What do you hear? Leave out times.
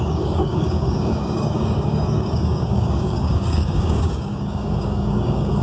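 Interior sound of a 2019 ENC Axess bus running, with its Cummins Westport L9N natural-gas engine and Voith D864.6 automatic transmission.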